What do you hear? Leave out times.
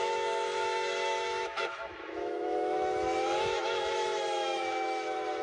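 Reading six-chime steam whistle on Chesapeake & Ohio 614, blown in a series of long blasts with one short one. Each full chord rises in pitch as it opens and swells mid-blast, and each blast dies away with a lingering echo.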